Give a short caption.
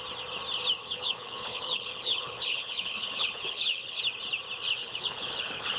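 A crowded flock of young Cobb 500 broiler chicks peeping continuously: a dense, high-pitched chorus of many overlapping short peeps.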